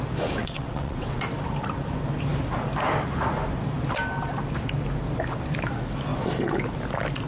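A metal spoon scooping and stirring broth in a large porcelain bowl: dripping and splashing liquid with scattered light clinks, over a steady low hum.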